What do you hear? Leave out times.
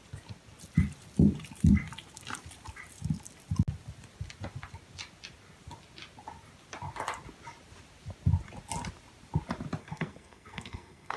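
A Hamiltonstövare hound chewing and gnawing a raw chicken leg quarter: irregular wet bites and crunches.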